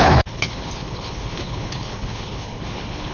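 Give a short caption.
A steady loud rushing noise, with a metal spoon scraping and digging through cooked rice in a clay handi.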